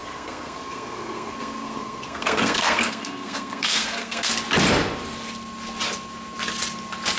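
A house door being opened and shut: a rattle about two and a half seconds in, sharp latch clicks, then a heavy bang near the middle as it closes, followed by lighter knocks and rustles.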